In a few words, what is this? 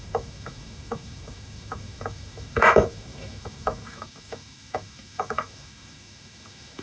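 control dial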